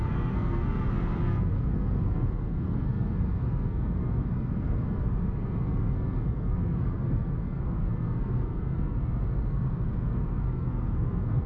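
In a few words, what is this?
car interior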